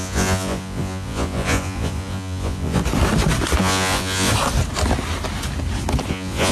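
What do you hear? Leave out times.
Kittens pawing and scratching at a cardboard box.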